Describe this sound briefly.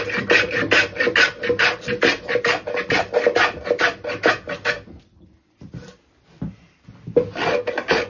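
Wooden scrub plane with a slightly cambered blade flattening the face of a spruce board: quick, rough, scraping strokes that tear off shavings. The strokes come in several runs broken by short pauses.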